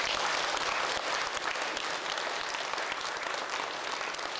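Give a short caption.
Audience of several dozen people applauding, many hands clapping at once. The applause starts sharply and stays steady.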